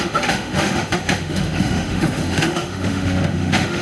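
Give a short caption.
CAT 320D excavator's diesel engine running with hydraulic whine as the bucket works broken rock.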